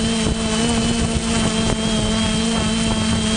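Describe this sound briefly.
FPV drone's motors and propellers heard from its onboard camera.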